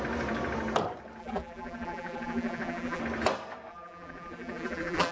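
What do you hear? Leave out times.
Doosan wheeled excavator's diesel engine running steadily while its bucket smashes concrete pipes, with about four sharp cracking impacts as it strikes.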